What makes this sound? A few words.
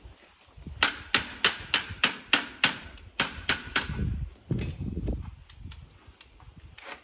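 paddle mixer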